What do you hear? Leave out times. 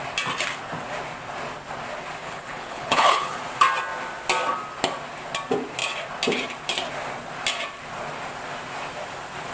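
A metal spatula scraping and clinking against a metal wok while vegetables are stir-fried.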